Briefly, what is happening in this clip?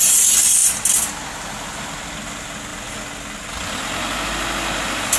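Road traffic dominated by a Mitsubishi Fuso dump truck's diesel engine running as the truck turns and drives off, with motorcycles passing.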